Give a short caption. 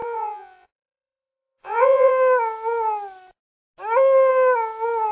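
A jackal howling in pain.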